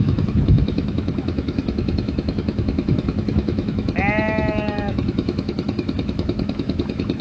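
A small engine running steadily with a rapid, even beat. About four seconds in, an animal bleats once, a drawn-out call lasting about a second.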